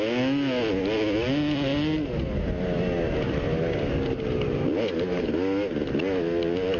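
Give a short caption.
250 cc dirt bike engine revving hard at close range, its pitch climbing and dropping over and over with the throttle.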